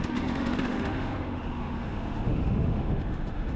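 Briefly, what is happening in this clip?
Two-stroke enduro motorcycle engine running under way.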